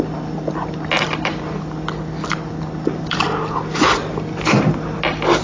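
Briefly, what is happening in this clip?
Mouths eating pumpkin pie with whipped cream straight off the plate, hands-free.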